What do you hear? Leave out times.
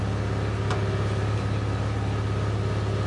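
Honda two-wheeler engine running steadily with a low, even hum.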